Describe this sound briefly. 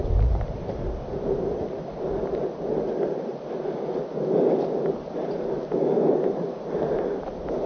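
Wind buffeting a body-worn camera's microphone, a low rumble.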